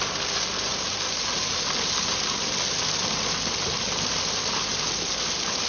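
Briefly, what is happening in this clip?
Caterpillar 3406B inline-six diesel of a 1988 Ford LTL 9000 tandem dump truck running steadily as the truck backs slowly with its body raised, while inch-and-a-half crushed stone spills out of the open tailgate in a continuous rush onto the road.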